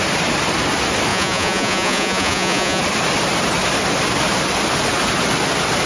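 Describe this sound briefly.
Storm runoff rushing through a flash-flooded arroyo channel that is running full after rain: a steady, very loud rush of fast water.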